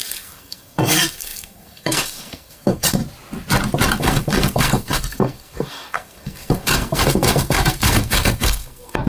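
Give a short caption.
A knife cutting raw meat on a wooden cutting board.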